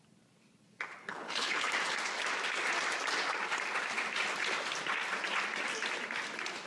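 Audience of young children applauding: dense, fast clapping that starts suddenly about half a second in and dies away near the end.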